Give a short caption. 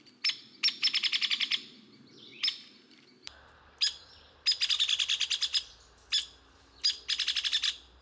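Hairy woodpecker calling.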